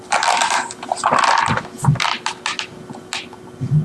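A picture book being handled and its pages turned: quiet paper rustles and a scatter of light clicks and taps.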